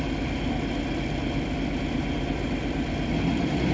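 Tracked hydraulic excavator's diesel engine idling steadily close by. Near the end its note shifts and it gets a little louder.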